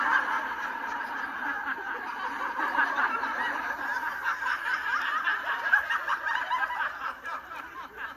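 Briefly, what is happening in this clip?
A crowd of people laughing together.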